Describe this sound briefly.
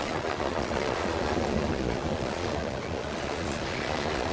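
Loaded coal cars of a long freight train rolling steadily past: a continuous rumble of steel wheels on rail with rhythmic clicking over the rail joints.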